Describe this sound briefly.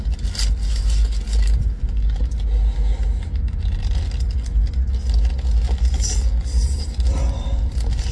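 Someone eating a wrap in a car: the paper wrapper crinkles and rustles in short bursts as it is handled and bitten, with chewing, over a steady low rumble.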